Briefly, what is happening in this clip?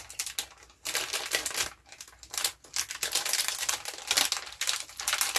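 Plastic snack packaging crinkling and rustling as it is handled: a rapid run of crackles with short pauses.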